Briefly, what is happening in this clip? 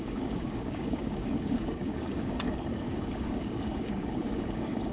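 Steady rushing of water running at a small waterfall.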